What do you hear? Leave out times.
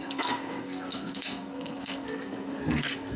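Cooked seafood shells being cracked and peeled by hand.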